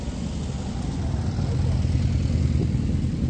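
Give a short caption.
Buggy engines running as a convoy of buggies drives past on a dirt road, the sound swelling as each one nears.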